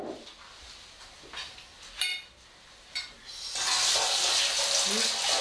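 Plates and cutlery clinking a few times, one knock ringing briefly. About three and a half seconds in, a tap starts running with a steady rush of water.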